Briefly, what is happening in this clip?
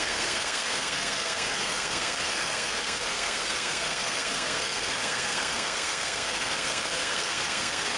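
Heavy rain falling steadily, a dense even hiss with no separate drops or other events standing out.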